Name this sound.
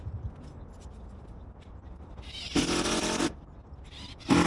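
power drill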